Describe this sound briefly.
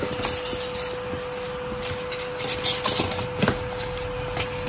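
Unpacking a boxed electric iron by hand: rustling and scattered knocks as polystyrene foam inserts and the plastic-wrapped iron are pulled out of a cardboard box.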